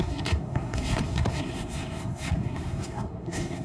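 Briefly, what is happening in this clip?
Pokémon trading cards being handled and slid against each other: soft rustling with a few short clicks.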